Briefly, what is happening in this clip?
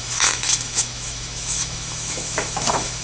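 A picture book's page being turned by hand.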